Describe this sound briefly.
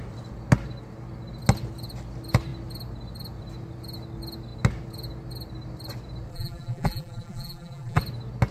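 Basketball bouncing on a concrete court.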